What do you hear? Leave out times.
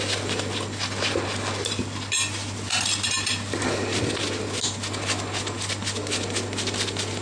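Small metal parts of an earth clamp, its screw, locking nut and metal strap, clinking and clicking in gloved hands as the nut is threaded back onto the screw. Irregular light clicks.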